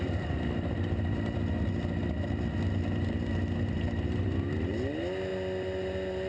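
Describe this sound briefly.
A dragster's engine idling.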